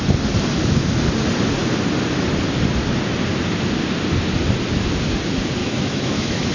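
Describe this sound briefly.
Pacific Ocean surf breaking and washing up the beach, a continuous rushing hiss with a deep rumble, with wind buffeting the microphone in uneven gusts.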